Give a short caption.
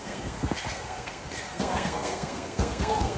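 Quick, irregular soft thuds of sneakers landing on artificial turf as the feet alternate in bench mountain climbers.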